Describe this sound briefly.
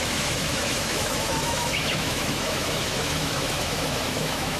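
Chicken adobo sizzling and simmering steadily in a nonstick frying pan while liquid seasonings are poured in, with four sharp knocks against the pan and a few short high chirps.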